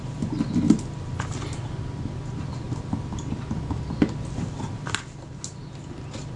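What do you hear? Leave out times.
Scattered light metallic clicks and taps of a small screwdriver and parts on the top plate of a Kodak Retina IIIc camera as the film advance lever is screwed back on, over a low steady hum.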